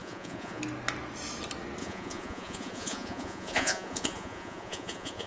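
Small clicks and rustles of a Kiko lipstick and its packaging being handled and opened, with a quick cluster of sharper clicks about four seconds in.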